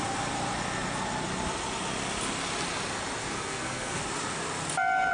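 Steady background rumble and hiss like road traffic. About four and a half seconds in, a loud steady two-pitched warning tone starts abruptly and holds.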